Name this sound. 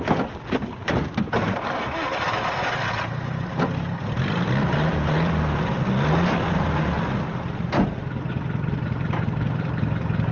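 car engine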